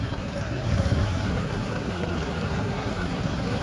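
Steady low rumble of a moving river motorboat, with wind buffeting the microphone; it grows louder about half a second in.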